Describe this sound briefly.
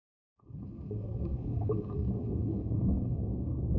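Humpback whale calls heard underwater.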